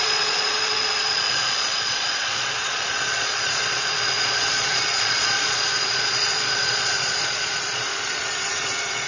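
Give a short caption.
Evolution S380CPS steel chop saw running at speed with a steady high whine while its blade cuts through 3-inch steel angle iron.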